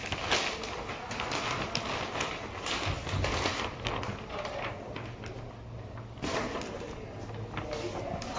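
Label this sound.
wrapping paper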